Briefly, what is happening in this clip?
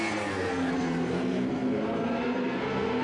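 Endurance racing motorcycles running at speed past the pit straight, several engine notes overlapping, each dropping in pitch as it goes by.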